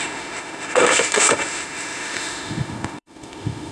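Hard plastic RC truck body being handled: a sharp knock about a second in, followed by a brief clatter.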